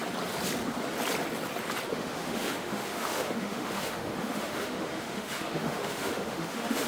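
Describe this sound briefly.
Alcantara river water rushing through its gorge: a steady, even rush of flowing water.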